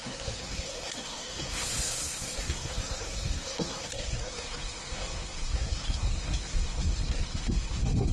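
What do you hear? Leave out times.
Small waves lapping and splashing against the hull of a small boat.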